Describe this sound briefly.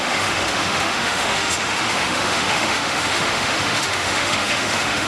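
Diesel engine of a small vintage Caterpillar crawler tractor running steadily as it drives slowly by, with a larger crawler bulldozer running close behind.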